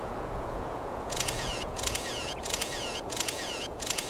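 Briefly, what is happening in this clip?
Shallow mountain river flowing over gravel, a steady rushing of water.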